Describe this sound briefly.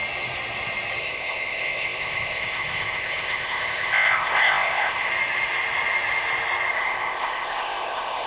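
HO scale model diesel locomotive's sound decoder playing a diesel engine drone with several horn blasts, some short and some long, through the model's small speaker.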